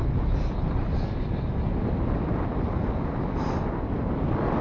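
Wind buffeting the camera's microphone: a loud, steady rush, heaviest in the low end.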